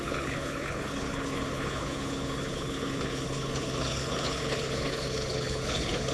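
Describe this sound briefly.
Mini excavator's diesel engine idling, a steady low drone that holds even throughout.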